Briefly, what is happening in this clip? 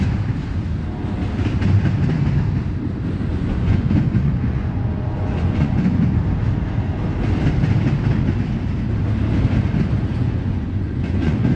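Double-stack intermodal container train's well cars rolling past, a steady rumble of steel wheels on rail with a rhythmic clickety-clack as the trucks pass over the rail.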